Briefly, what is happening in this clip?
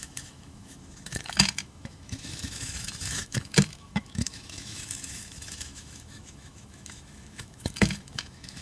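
A utility-knife blade shaving thin curls off a bar of soap with a crumbly, textured coating.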